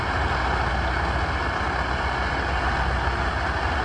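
Liquid-fuel Primus camp stove burner running at full flame under a steaming pot: a steady rushing hiss over a low rumble.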